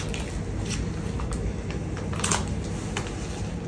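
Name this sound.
handling noise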